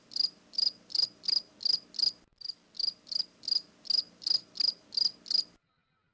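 A cricket chirping in an even rhythm, about three high chirps a second, over a faint steady hum. The chirping breaks off for a moment about two and a half seconds in and stops about five and a half seconds in.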